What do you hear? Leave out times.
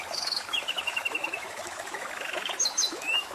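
Domestic canary singing: fast trills and chirps in short phrases that recur throughout, over a steady trickle of running water.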